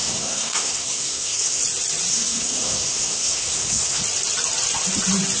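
Rice water boiling in an aluminium pot, a steady bubbling hiss, with one sharp clink about half a second in.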